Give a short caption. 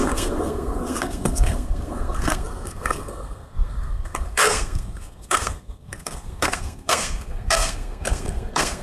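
Skateboard on a concrete skatepark.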